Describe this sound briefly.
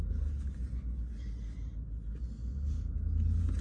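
Low rumble inside the cab of a Ford F-150 with its 5-litre V8 running, the truck hitched to a heavy 31-foot boat trailer.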